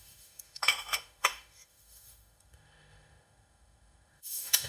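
A few short, light metallic clinks about a second in as moped engine crankcase halves are handled, then a breath out near the end.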